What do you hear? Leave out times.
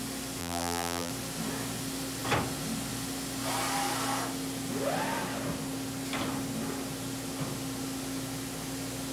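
Makino A92 horizontal machining center's rack tool magazine at work: the tool carrier moves with short rising whines.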